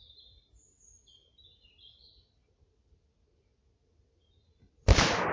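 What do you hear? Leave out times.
Small birds chirping faintly.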